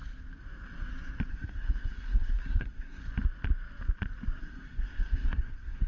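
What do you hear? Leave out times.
Skis sliding and scraping on packed snow, a steady hiss, under low wind rumble on a GoPro's microphone during a downhill run.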